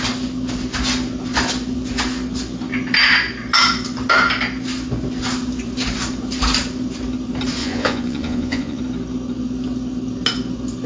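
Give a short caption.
Kitchenware clattering as cooked rice is scooped out of a stainless steel pot into a small bowl: scattered knocks and scrapes against the pot and bowl.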